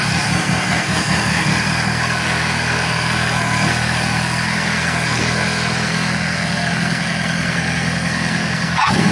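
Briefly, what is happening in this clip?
Kubota DC-70G combine harvester's diesel engine running steadily while the machine cuts rice.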